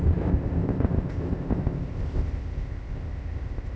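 Wind buffeting the phone's microphone from a moving car, a loud, ragged low rumble, with the car's road noise underneath.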